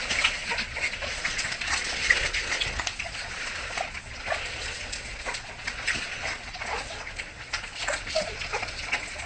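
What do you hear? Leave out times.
Three-week-old puppies eating their first solid food, soft mince, from a metal saucer: steady wet lapping and smacking with many small clicks and rustles, and an occasional faint squeak.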